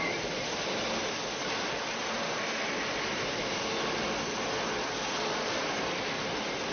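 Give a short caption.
Kintetsu Urban Liner electric limited express trains running past: a steady loud rumble of steel wheels on rail.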